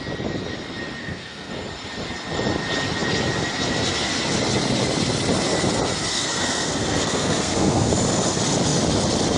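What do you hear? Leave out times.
Twin-engine jet airliner on low final approach.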